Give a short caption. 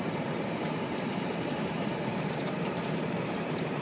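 Steady engine and tyre noise inside a vehicle's cab as it drives slowly over a dirt road.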